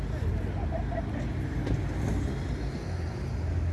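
Car engine running close by, a steady low rumble with no bangs or sharp revs.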